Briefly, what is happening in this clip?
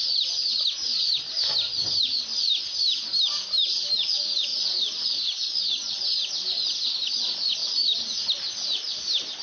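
A large flock of young chicks peeping without pause: a dense chorus of many overlapping high, downward-sliding cheeps.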